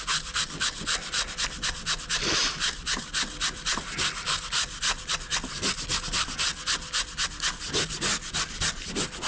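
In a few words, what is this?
wire brush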